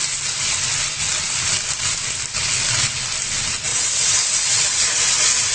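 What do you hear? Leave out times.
Lamb ribs frying in a preheated Saladmaster electric skillet: a loud, steady sizzle that starts suddenly as the meat goes into the hot pan.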